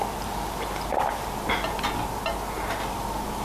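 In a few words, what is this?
mug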